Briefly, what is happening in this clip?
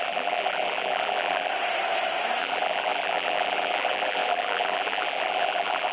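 Large stadium crowd of football supporters singing a chant together, loud and steady without a break.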